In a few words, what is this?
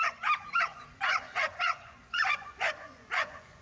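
dog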